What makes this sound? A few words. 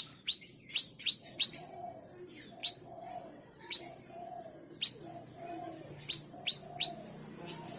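songbird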